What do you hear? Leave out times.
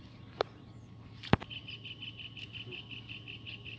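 A few sharp knocks.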